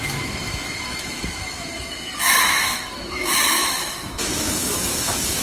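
Keikyu electric train rolling slowly into the platform and coming to a stop, with a steady low rumble. Two short bursts of air hiss come about two and three seconds in, from the brakes as it halts.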